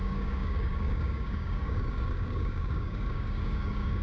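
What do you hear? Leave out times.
Motorcycle riding at speed, heard from a camera on the bike and played back at double speed: a steady low rush of wind and engine.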